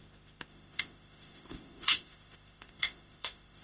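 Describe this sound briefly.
Spyderco Para Military 2 folding knife with aluminum handle scales flicked open and shut again and again.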